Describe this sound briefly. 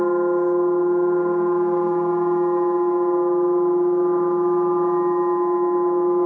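Gong recording played backwards: a steady, sustained drone of many overtones, one middle tone the strongest, with no strike heard.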